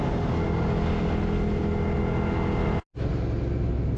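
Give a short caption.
Suzuki SV650X's V-twin engine with an aftermarket Scorpion exhaust running at a steady cruise, heard on board.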